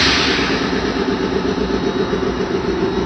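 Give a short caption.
A stationary JNR 415 series electric train hums steadily.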